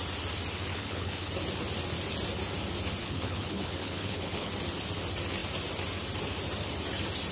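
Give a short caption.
Steady rushing hiss of water flowing through chilled-water pipework, over a constant low hum from the plant room's pumps, as the line's handwheel valve is opened.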